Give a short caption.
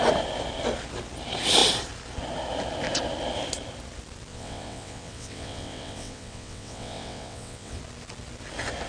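Handling sounds of a long metal straightedge being slid and set across a board, and a marker drawing a line along it.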